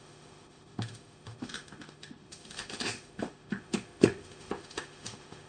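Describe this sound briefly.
Pestle crushing and grinding garlic, candlenuts, coriander seeds and salt in a cobek mortar: irregular knocks and gritty scrapes.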